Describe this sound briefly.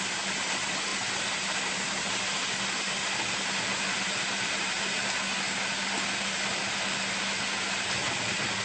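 Chicken thighs sizzling steadily in a dry, oil-free frying pan on high heat, with a steady low hum underneath.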